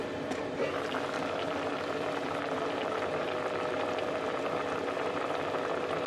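Sardines simmering in a plum-and-soy broth in an enamelled pot, the broth bubbling and crackling steadily. A couple of sharp knocks come near the end.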